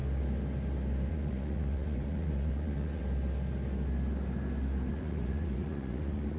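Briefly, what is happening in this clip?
Motorboat engine running steadily at cruising speed: a deep, even drone with the rush of water from the wake.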